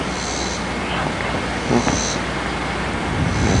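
Steady outdoor background noise picked up by an old camcorder microphone, with a faint high-pitched buzz recurring about every second and a half.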